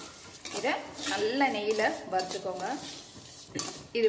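A perforated steel ladle stirring and scraping vermicelli roasting in an aluminium kadai, with sharp clinks of metal on metal near the start and near the end.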